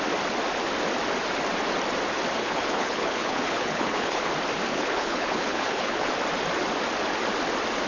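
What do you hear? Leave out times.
Fast river rapids rushing over rocks: a steady, unbroken rush of whitewater.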